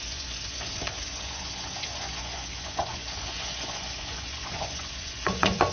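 Chicken breasts searing in a pan: a steady sizzle, with a few sharp clicks and knocks, the loudest a little before five and a half seconds in.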